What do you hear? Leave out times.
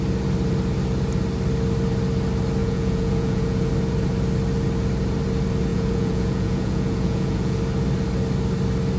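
Heavy diesel semi-truck engine idling.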